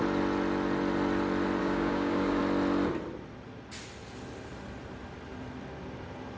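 An engine or motor running at a steady pitch, which cuts off abruptly about three seconds in. A brief sharp hiss follows shortly after, then a quieter steady hum.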